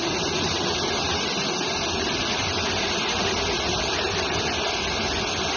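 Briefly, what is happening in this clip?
Adhesive medical tape slitting and rewinding machine running at speed, a loud steady noise without any clear tone.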